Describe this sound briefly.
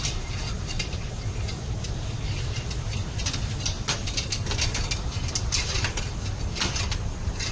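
Irregular light metallic clicks and scrapes of hand tools working in the top of an aluminium narrow-stile door at its flush bolt, over a steady low hum.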